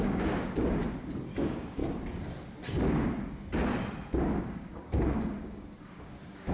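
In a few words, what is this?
thuds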